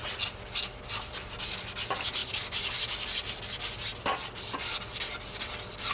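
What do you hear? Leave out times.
A strip of 240-grit abrasive is pulled back and forth around a steel crankshaft journal of a 1941 Farmall A engine, a rhythmic scratchy rubbing.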